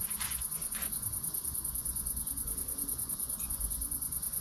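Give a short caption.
Crickets trilling in one steady, high-pitched, unbroken chorus, with scattered sharp crackles throughout.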